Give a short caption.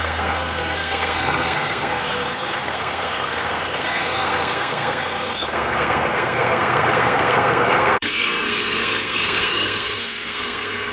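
A long steel blade being ground and polished against spinning abrasive wheels: a continuous hissing scrape of steel on the wheel, with a motor hum under it in places. The sound changes abruptly several times as the work moves between the wheels.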